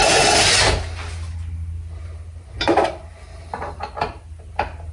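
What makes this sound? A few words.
power drill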